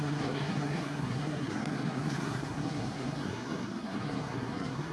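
Motorbike traffic passing on the road: steady engine and tyre noise that slowly fades. A single sharp click about two seconds in.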